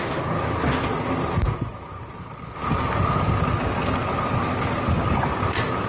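Ceiling fan running with a steady hum and a thin, even whine, with one sharp click about one and a half seconds in and a few smaller knocks.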